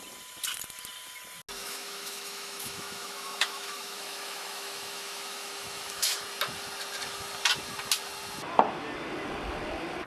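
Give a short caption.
Hand work on a mill drill's table leadscrew end.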